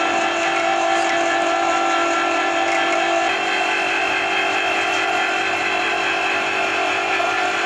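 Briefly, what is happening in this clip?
Small electric wire-rope hoist on a mini roof crane running, its motor giving a steady whine of several even tones.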